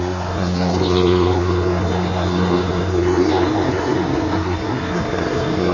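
A steady low hum with a few short, high bird chirps about a half to three and a half seconds in.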